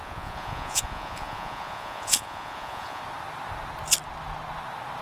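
Flint-wheel disposable lighter clicking as it is struck, three sharp clicks about one, two and a half and four seconds in, over steady background noise and a low hum.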